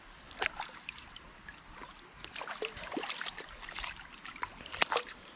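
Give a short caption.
A hooked wild brown trout thrashing at the water's surface, giving irregular short splashes and slaps of water as it is reeled in.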